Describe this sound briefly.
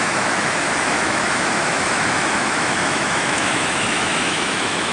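Steady rush of the Texolo waterfall, a tall plunge of falling water into a gorge.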